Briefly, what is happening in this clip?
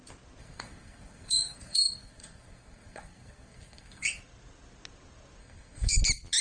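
Rosy-faced lovebird giving short, high-pitched chirps in small clusters several times, with a couple of dull thumps and a brief rustle.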